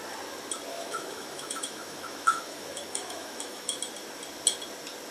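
About a dozen faint, sharp ticks and clicks at irregular intervals from a glass test-tube apparatus: a test tube joined by a glass delivery tube to a second test tube.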